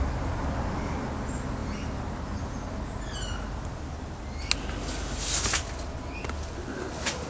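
Birds calling outside the shed, a few short falling chirps, over a low steady rumble. A few sharp knocks and scuffs come in the second half, from footsteps on the debris-strewn floor.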